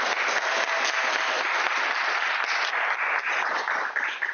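Applause, many hands clapping together, starting suddenly and cutting off abruptly near the end.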